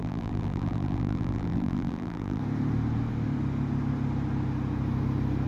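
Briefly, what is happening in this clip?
A car engine accelerating hard.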